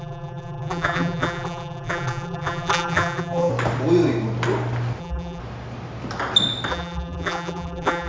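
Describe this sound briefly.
Table tennis rallies: the plastic ball clicking off the rubber bats and bouncing on the table in quick succession, with voices in between.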